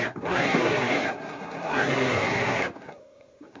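Domestic sewing machine stitching a seam in runs of about a second: each time the motor whine rises in pitch as it speeds up, holds steady, then drops as it stops. It pauses briefly near the end before starting again.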